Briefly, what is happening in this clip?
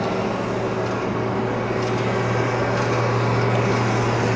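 A steady mechanical hum with a low drone under an even hiss, slowly growing a little louder.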